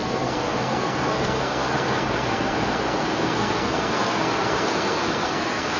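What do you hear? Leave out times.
City traffic ambience: a steady wash of road noise with a low hum.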